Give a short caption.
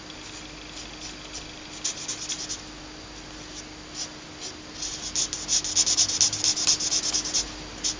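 Stampin' Blends alcohol marker nib scratching on cardstock in quick short colouring strokes. The strokes come in flurries.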